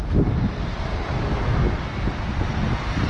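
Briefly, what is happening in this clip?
Road traffic passing close by: car engines and tyres on the road make a steady rumble.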